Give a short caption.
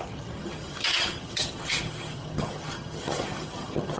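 Light clicks, taps and clinks of small jars and nail tools being handled on a tabletop.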